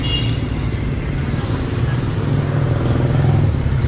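Road traffic: a steady rumble of passing vehicles that swells about three seconds in, then cuts off suddenly near the end.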